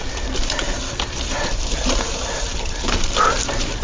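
Mountain bike rattling over a rough, wet forest trail: irregular knocks and clatter from the frame and drivetrain over a steady low rumble of wind on the action camera's microphone.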